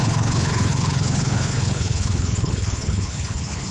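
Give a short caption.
A nearby engine running with a low pulsing hum that gradually fades away.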